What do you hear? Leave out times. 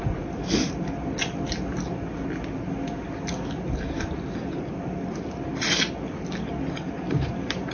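Close-up eating sounds: chewing and biting mouthfuls of chicken biryani, with scattered clicks and scrapes of a metal spoon against a ceramic plate.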